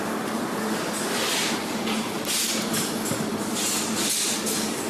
Vincennes, France - Picard
Inside the Picard Surgelés store on the avenue de Paris in Vincennes.